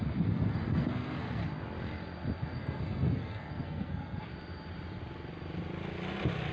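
Diesel shunting locomotive's engine running steadily as it moves slowly through the yard, with irregular low knocks and rumble over the engine drone.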